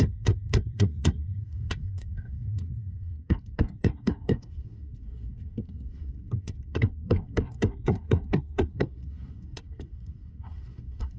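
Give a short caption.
Hammer driving nails into a log wall.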